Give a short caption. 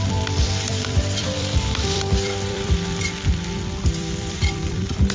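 Edamame pods sizzling in a black iron frying pan over a wood fire, with a steady hiss. Metal tongs stirring and turning them make irregular sharp clinks against the pan.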